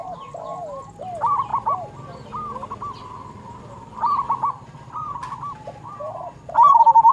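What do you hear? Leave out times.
Zebra dove (perkutut) singing.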